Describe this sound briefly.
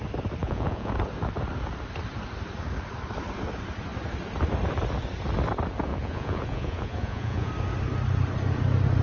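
Steady hum of heavy city traffic heard from high above, with faint steady tones.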